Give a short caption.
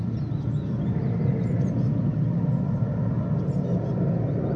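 Military helicopter flying past, its rotor and engine drone slowly fading as it moves away.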